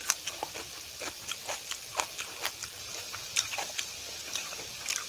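Wet, sticky eating sounds: fingers squishing rice and dal on a steel plate, with chewing mouth smacks, as many irregular short clicks, a few each second.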